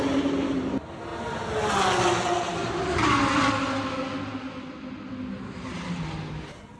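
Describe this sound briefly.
GT3 race cars going by one after another, each engine note falling in pitch as the car passes, the level swelling and fading with every pass.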